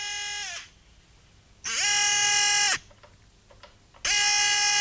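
Sensored brushless RC car motor, driven by a Tekin RS speed controller, whining at one steady high pitch in three bursts of a second or so, each ending with a quick drop in pitch as the throttle is released. It runs rough: its bearings are gone and there is white corrosion inside the motor and on its sensor board.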